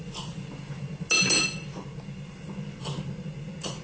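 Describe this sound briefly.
Tableware clinking during a meal: forks tapping on china plates a few times.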